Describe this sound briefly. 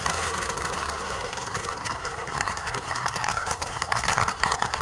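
A vehicle's engine running as it drives along, with heavy wind and road noise on a camera mounted on the vehicle.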